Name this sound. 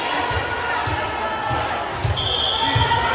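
gym floor thumps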